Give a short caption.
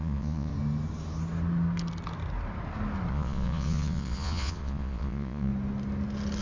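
Aerosol spray-paint can hissing in many short strokes as outline lines are sprayed onto a rough wall, over a continuous low rumble whose pitch wavers up and down.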